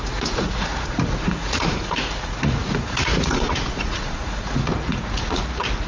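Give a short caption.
Irregular metallic clicking of a torque wrench set to 11 Nm as a water pump bolt on a Renault 1.5 dCi diesel is given its final tightening.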